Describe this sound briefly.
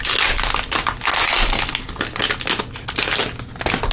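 Foil trading-card pack wrappers crinkling and tearing as sealed packs are ripped open and handled, in irregular clusters of crackles with quieter gaps between them.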